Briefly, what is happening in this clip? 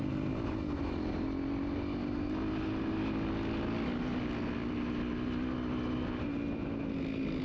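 Single-cylinder four-stroke trail motorcycle engine running while riding, mostly steady.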